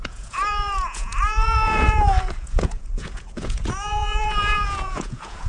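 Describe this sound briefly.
Repeated high-pitched, drawn-out cries, about five in all, each rising and falling in pitch, from a young animal or an infant.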